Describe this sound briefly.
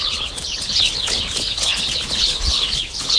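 Many small birds chirping in the background.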